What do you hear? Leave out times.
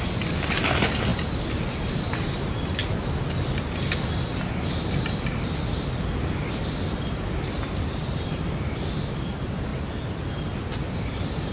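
A steady, high-pitched insect drone.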